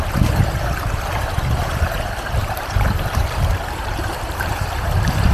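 Shallow river running over stones: a steady watery rush. Under it, irregular low rumbling gusts on the microphone.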